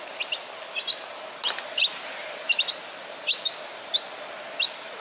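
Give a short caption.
Young chicks peeping.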